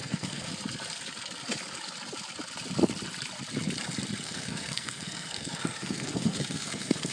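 Water splashing and sloshing as two tigers paw and move about in a plastic stock-tank pool, with a hose stream pouring into the water; irregular splashes, a louder one about two and a half seconds in.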